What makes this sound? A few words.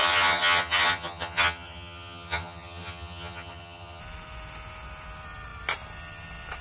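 marbles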